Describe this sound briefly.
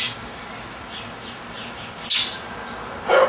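Northern mockingbird scolding a stalking cat.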